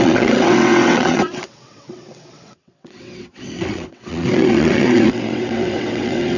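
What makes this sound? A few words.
power tools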